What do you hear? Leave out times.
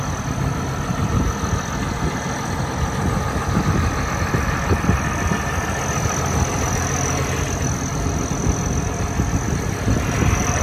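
John Deere 7430 tractor's six-cylinder diesel engine idling steadily.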